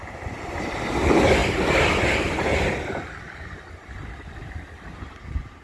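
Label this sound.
train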